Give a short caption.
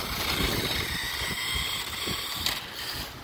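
Wind rumbling on the microphone in uneven gusts, with a faint, steady high whine from a small remote-control toy car's electric motor as it drives over asphalt.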